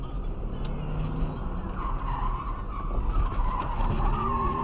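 A car's tyres squealing through a sharp turn, starting about two seconds in and wavering on, over steady engine and road rumble.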